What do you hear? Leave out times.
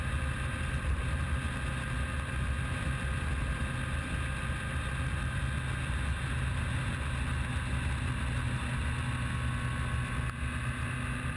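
Engine of a vehicle being ridden, running steadily.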